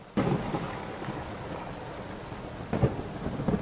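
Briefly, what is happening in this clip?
Thunderstorm: steady rain with rolling thunder rumbles.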